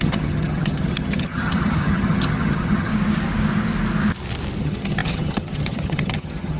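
Open fire of dry leaves and twigs crackling, with sharp snaps and pops scattered throughout, as a whole goat skin is held in the flames to singe off its hair.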